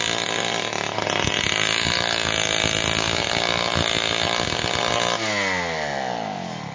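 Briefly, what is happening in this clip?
Stihl two-stroke chainsaw revved in uneven bursts.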